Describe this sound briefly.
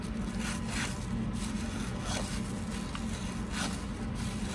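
Cardboard 1986 Fleer baseball cards sliding and rubbing against each other as a pack is thumbed through card by card: faint, irregular soft swishes over a steady low hum.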